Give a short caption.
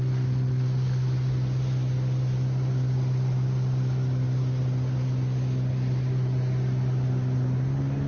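Jet ski engine running steadily at cruising speed.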